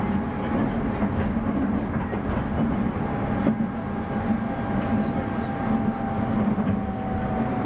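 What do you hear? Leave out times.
Running noise inside a JR 201 series electric train, in motor car MoHa 200-200, which has no chopper sound: a steady rumble of wheels on rail with scattered clicks. Over it a thin whine slowly drops in pitch as the train loses speed.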